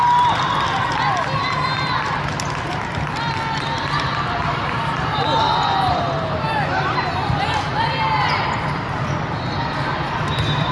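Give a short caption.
Athletic shoes squeaking on an indoor sport court as volleyball players move through a rally, with sharp smacks of ball contacts, over the steady background chatter and hum of a large gym hall.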